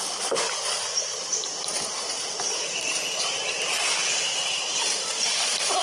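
Outdoor ambience: a faint, steady high-pitched insect drone with scattered small clicks and rustles, and one sharp snap a little under half a second in, the loudest sound.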